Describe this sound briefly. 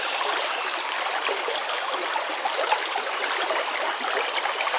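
Shallow stream babbling steadily, a dense even patter of small trickles and gurgles with no deep rumble.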